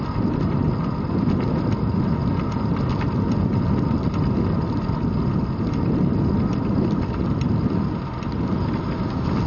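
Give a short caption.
Steady wind buffeting and road rumble from a bicycle rolling along paved road, picked up by a handlebar-mounted GoPro Hero 2.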